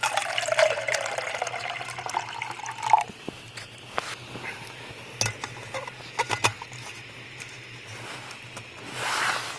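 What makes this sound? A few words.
pouring water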